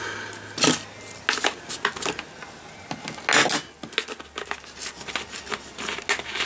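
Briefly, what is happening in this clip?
Thin plastic PET bottle being handled, crinkling and clicking irregularly as its cap is worked and the bottle is turned.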